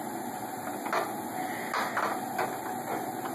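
A baby's plastic push walker clicking and knocking a handful of times as it is pushed over carpet, over a faint steady background hum.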